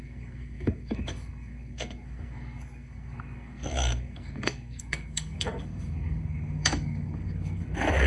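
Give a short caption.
Scattered small clicks and knocks of a metal skate tool working a roller skate wheel's axle nut, and the wheel being handled.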